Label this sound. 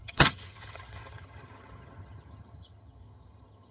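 flintlock pistol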